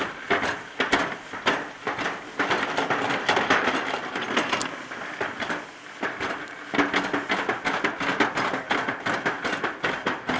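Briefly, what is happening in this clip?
A summer toboggan sled running down a stainless-steel trough, its wheels clattering rapidly over the track's joints with a steady rumble.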